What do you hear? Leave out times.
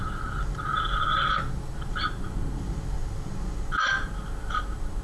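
Ghost box (spirit box) scanning through radio frequencies.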